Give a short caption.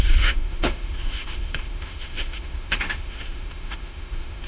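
Graphics card packaging being handled and opened: a series of short cardboard scrapes and taps as the box comes out of its sleeve and the lid is lifted, with plastic wrap rustling.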